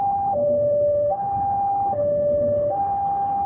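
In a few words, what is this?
level crossing alarm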